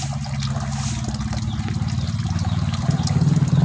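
Water trickling from a small PVC pipe into a fish pond. Under it runs a low steady hum that grows louder near the end.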